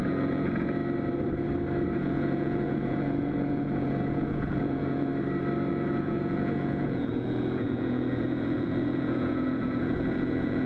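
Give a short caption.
Motorcycle engine running as the bike rides along a road, heard up close from a camera mounted on the bike. The engine note holds steady but drops and rises a few times as the rider changes speed.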